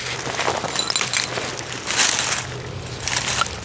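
Hands digging through loose soil, roots and dry leaf litter to free a buried glass bottle: scraping and rustling with crackles, and a quick cluster of sharp clicks about a second in.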